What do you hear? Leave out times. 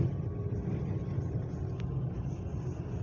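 Electric commuter train running along the track, heard from inside the carriage: a steady low rumble of wheels on rails.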